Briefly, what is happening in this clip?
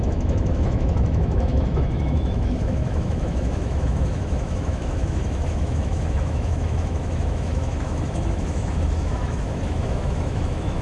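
A long metro-station escalator running, heard from one of its moving steps as a steady low rumble.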